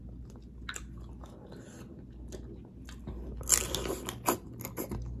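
Close-up eating sounds of boiled shrimp: quiet chewing at first, then about four seconds in a louder burst of sucking on the fingers, followed by a few sharp lip smacks.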